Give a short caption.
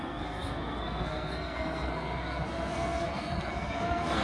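Trains standing at the station with their engines running: a steady hum with several held tones that drift slightly in pitch, and a few short knocks.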